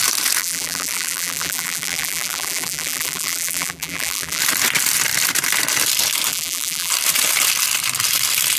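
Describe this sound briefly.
Paper sandwich wrap crinkling and rustling in many short bursts as hands fold and crease it around a sandwich.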